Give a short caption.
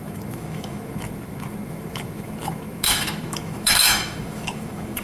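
Eating at the table: scattered light clicks of cutlery and quiet chewing.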